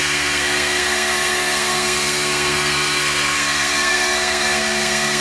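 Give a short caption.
Tormach PCNC 1100 CNC mill cutting 6061 aluminum with an end mill.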